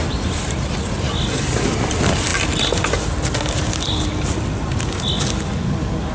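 Light clicks and rustling from a landing net's frame and handle being handled and set up, thickest in the middle, with a short high chirp recurring about every second and a half.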